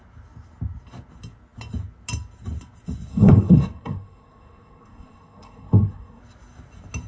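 Scattered light clinks and knocks of a steel wet cylinder liner being handled and set on a wooden workbench while rubber O-rings are fitted into its grooves. The loudest is a single knock a little under three and a half seconds in.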